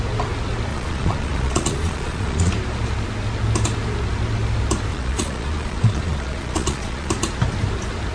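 Scattered clicks of a computer mouse and keyboard, irregular and sometimes in quick pairs, over a low steady hum.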